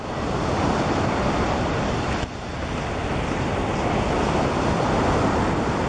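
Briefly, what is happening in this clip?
Steady rush of surf and wind buffeting the microphone.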